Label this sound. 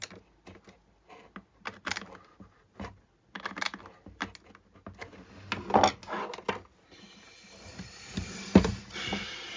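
cordless drill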